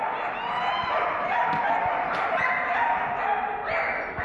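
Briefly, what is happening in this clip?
Dogs barking and yipping excitedly at a flyball race, mixed with people shouting, all echoing in a large hall.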